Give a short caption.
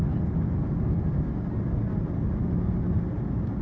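Airbus A220-300 on its takeoff roll, heard in the cockpit: the Pratt & Whitney geared turbofans at takeoff thrust and the wheels running on the runway make a loud, steady low rumble.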